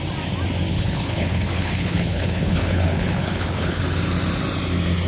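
Diesel engine of a Kubota combine harvester running steadily: an even, low hum that does not change.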